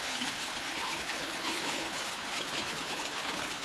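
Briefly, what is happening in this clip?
Model trains running round a model railway layout.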